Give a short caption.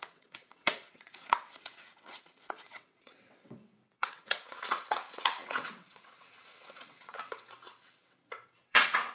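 Hot Wheels plastic blister pack and card being torn open by hand: irregular crinkling and crackling of the plastic in two spells.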